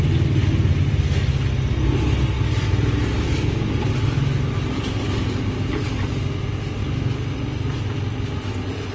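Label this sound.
mechanical hum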